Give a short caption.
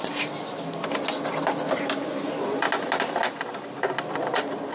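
Screwdriver working the mounting screws of a TV power-supply board on a sheet-metal chassis: irregular clicks and metallic taps.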